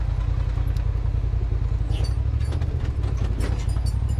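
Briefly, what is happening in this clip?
Polaris RZR Turbo side-by-side's turbocharged twin-cylinder engine running steadily at low revs as it rolls down a steep, rough dirt trail, with scattered knocks and rattles of the chassis over rocks and ruts.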